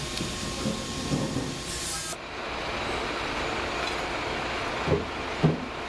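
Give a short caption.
Hydraulic motor-wrecking press running steadily as its ram lowers a wedge blade into an electric motor stator to split it.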